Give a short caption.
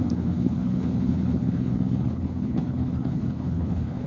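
A low, steady engine drone that holds one pitch throughout.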